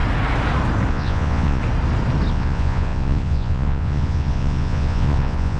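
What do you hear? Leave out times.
Steady wind rush and road noise from a CSC City Slicker 3.2 kW electric motorbike being ridden at road speed, with a heavy low rumble of wind on the microphone.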